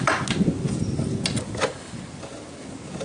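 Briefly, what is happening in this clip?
Scattered sharp clicks and knocks over soft rustling, from hands handling parts at a motorcycle's rear wheel and axle.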